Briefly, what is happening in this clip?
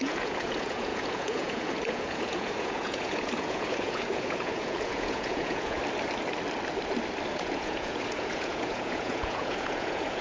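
Shallow rocky creek running steadily over stones, with the sloshing of a plastic gold pan being shaken and dipped in the water.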